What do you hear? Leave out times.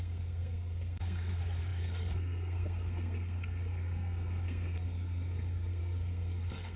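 A few sharp metallic clinks from an aluminium moka pot being handled and screwed together.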